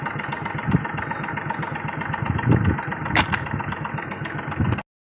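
An engine running steadily, with one sharp click a little before the end; the sound then cuts off abruptly.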